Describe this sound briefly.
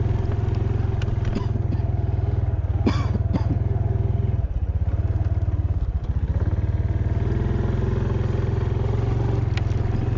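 Small motorcycle being ridden along a bumpy dirt track: a steady low engine drone, with scattered knocks and rattles as the bike goes over rough ground.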